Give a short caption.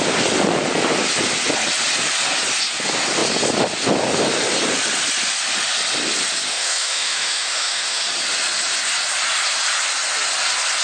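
Steam locomotive 3642, a NSWGR 36 class 4-6-0, hissing loudly and steadily as it lets off steam.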